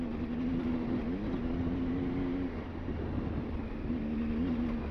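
Adventure motorcycle engine running at steady revs off-road, with a brief rise in revs about a second in, over a steady low rumble.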